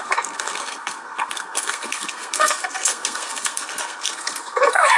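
Light scattered clicks and taps of small plastic building bricks on a table, then near the end a louder squeaky, whining cry.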